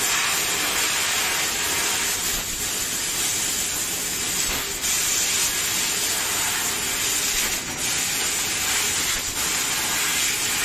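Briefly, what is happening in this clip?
Fiber laser cutting machine cutting sheet metal: a steady hiss from the assist-gas jet at the cutting head, with a few brief breaks.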